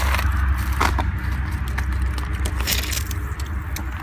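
Crunching footsteps on gravel and dry leaves, with scattered crackles and clicks, over a steady low hum.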